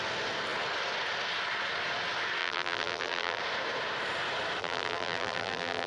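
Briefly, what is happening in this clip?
Boeing C-17 Globemaster III's four turbofan engines running as it rolls along the runway: a loud, steady rush of jet noise with a faint whine in it.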